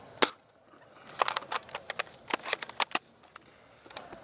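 Sharp clicks and cracks of airsoft gunfire and impacts: one loud crack about half a second in, then a quick, irregular string of about ten more over the next two seconds, and a few fainter ones near the end.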